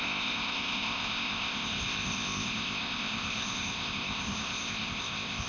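1942 Cincinnati No. 2 tool and cutter grinder running steadily, its cup grinding wheel spinning with a hiss and a steady low hum. An abrasive dressing stick is touched to the wheel face to clean it, and a high whine comes and goes from about one and a half seconds in.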